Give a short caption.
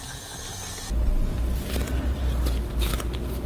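A stand mixer's motor runs steadily with a high whine as its dough hook kneads bread dough in a glass bowl.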